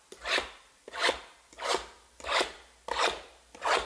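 A hand rubbing across cardboard card boxes in regular rasping strokes, six in about four seconds.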